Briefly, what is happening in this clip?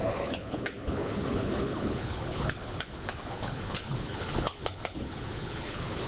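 Metal spatula scraping and clanking against a wok as pad thai noodles, prawns and bean sprouts are stir-fried, with a steady sizzle of frying underneath. The clanks come in quick, irregular strikes.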